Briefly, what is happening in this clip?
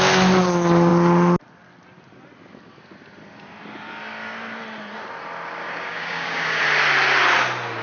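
Renault Clio rally car's engine revving hard, its pitch climbing and dropping again and again as it accelerates and shifts gear through a tarmac stage.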